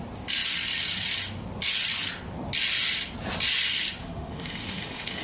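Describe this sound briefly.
Dartmoor Reel Pro V2 rear hub ratcheting. First come short bursts of pawl clicks as the wheel is turned by hand.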